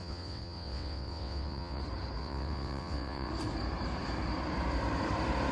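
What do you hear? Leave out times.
A steady, high, continuous trill of insects in the meadow grass over a low outdoor rumble.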